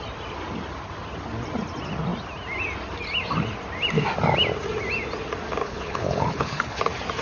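Bull terrier puppies making low, short growls as they play, with a run of about five quick high chirps near the middle.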